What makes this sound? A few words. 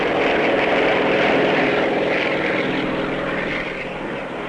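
helicopter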